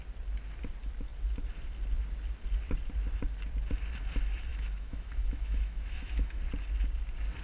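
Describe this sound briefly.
Wind buffeting a helmet-mounted microphone as a steady low rumble, over mountain-bike tyres rolling on a dirt and gravel trail, with short rattles and knocks as the bike goes over bumps.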